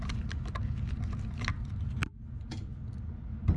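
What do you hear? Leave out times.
Screwdriver scraping inside a Yamaha XJ650 carburetor body.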